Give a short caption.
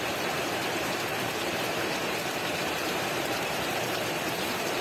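Heavy rain falling steadily, a dense even hiss with no thunder claps.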